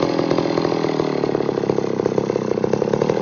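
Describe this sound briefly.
Old McCulloch 550 two-stroke chainsaw running without cutting.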